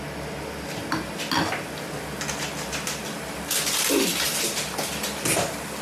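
Kitchen utensils and cookware clinking and scraping: a couple of sharp clinks about one and one and a half seconds in, a longer scrape about three and a half seconds in, and another clink near the end, over a steady low background.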